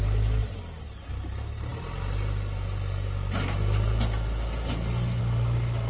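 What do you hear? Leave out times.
Diesel engine of a JCB 3DX backhoe loader running.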